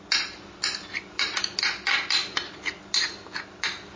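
Metal spoon clinking and scraping against a small ceramic ramekin while scooping out curry paste, a dozen or so irregular sharp taps.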